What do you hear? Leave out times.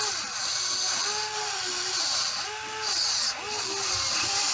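Electric motors of a Huina 580 RC excavator whining as its boom and arm are worked, the pitch rising and falling in many short arcs as each movement starts and stops.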